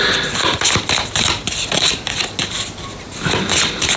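A discard pile of game cards being shuffled by hand: a run of quick, irregular snaps and slides of card on card.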